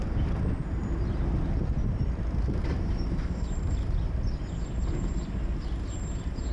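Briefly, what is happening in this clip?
Kymco Xciting 250 maxi-scooter's single-cylinder engine running at low speed in traffic, mixed with a steady low rumble of wind on the helmet microphone. A bus running close alongside adds to the rumble.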